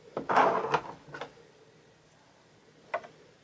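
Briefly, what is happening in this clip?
Light clicks and taps of hands handling a sewing machine's parts around the bobbin area, the plastic bobbin cover among them.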